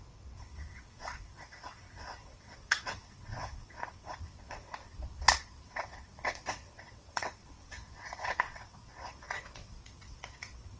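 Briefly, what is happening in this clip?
A thin wooden stick scraping and digging pressed highlighter powder out of a heart-shaped compact.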